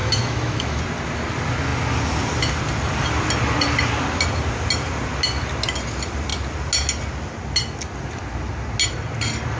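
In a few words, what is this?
cutlery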